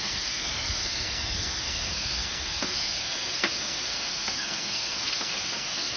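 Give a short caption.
Air-hose paint spray gun hissing steadily as it sprays, with a few short clicks along the way.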